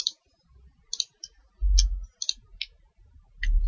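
Computer mouse buttons clicking, about seven or eight short, sharp clicks at irregular spacing, as material and tool selections are made in a 3D modelling program. A low, dull thump about two seconds in and another low rumble near the end are the loudest sounds.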